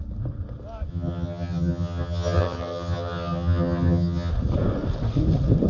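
Wind buffeting the microphone in gusts, with dry grass brushing as someone walks through a field.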